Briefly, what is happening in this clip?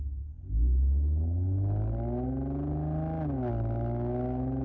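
Hyundai Genesis Coupe 3.8 V6 running through a custom exhaust with long-tube headers and a homemade square muffler, a note the owner likens to a boxer engine.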